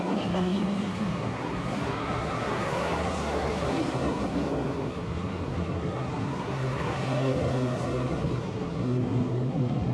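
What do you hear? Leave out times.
A car driving, heard from inside the cabin as a steady low rumble of engine and road noise.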